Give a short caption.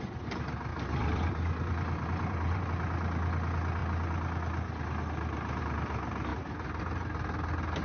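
Sonalika DI 745 III tractor's three-cylinder diesel engine running under way, close up from the driver's seat, its note swelling and easing with the throttle.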